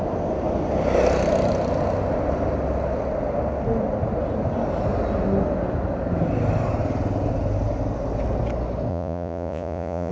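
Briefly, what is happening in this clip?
Steady engine and traffic noise of motorcycles and vehicles in the street.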